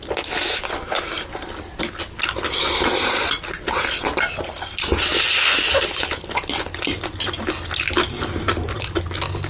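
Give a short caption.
Metal spoons and forks clinking and scraping against stainless-steel bowls, mixed with slurping and chewing of black bean noodles.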